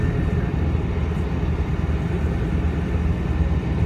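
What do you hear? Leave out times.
Canal tour boat's engine running with a steady low drone, heard on board as the boat cruises along the canal.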